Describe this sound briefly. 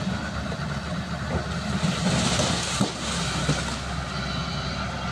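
Hyundai hydraulic excavator's diesel engine running steadily under load as it pushes a tree over by the roots.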